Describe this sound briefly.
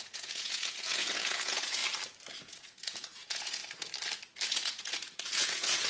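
Clear plastic shrink-wrap being peeled and pulled off a cardboard perfume box, crinkling and crackling in several bursts.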